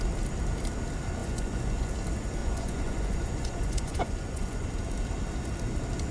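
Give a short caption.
Underwater ambience picked up by the camera: a steady low rush with faint scattered ticks.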